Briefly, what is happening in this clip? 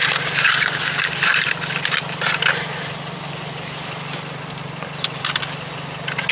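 Cardboard spark plug boxes being handled and a new plug taken out.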